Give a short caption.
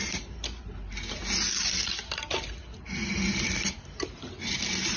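Curved drawknife shaving a wooden board, hollowing it in a series of about a dozen pull strokes.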